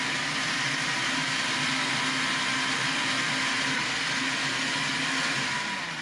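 Countertop blender running steadily at full speed, blending soaked dates with a little water into a paste; it is switched off about five seconds in and winds down.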